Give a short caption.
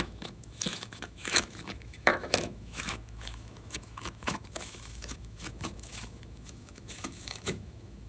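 Glossy slime peeled out of a plastic tub and dropped into a glass dish.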